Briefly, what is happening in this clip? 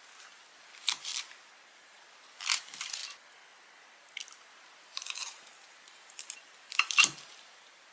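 Eating sounds.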